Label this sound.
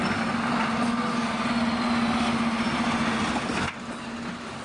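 emergency vehicle siren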